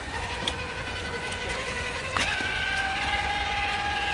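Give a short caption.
Electric motor and gearbox of a scale RC crawler truck whining as it climbs over leaves and roots, the whine shifting pitch in steps with the throttle, with scattered faint ticks.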